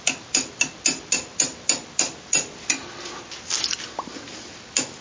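Light, sharp clicks, about three to four a second for the first three seconds, then a few scattered ones, as a lathe slide is hand-fed toward its mark in fine steps.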